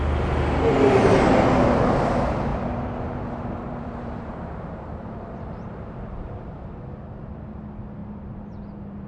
osterfeld: autobahnraststätte - the city, the country & me: motorway service area
truck parking area
the city, the country & me: october 14, 2010